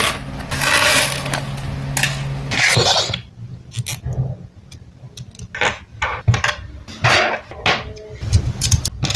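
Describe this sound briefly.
Erector construction set being unpacked and handled: small metal parts (nuts, bolts, strips) clinking and rattling, with knocks from the cardboard box and bagged pieces set down.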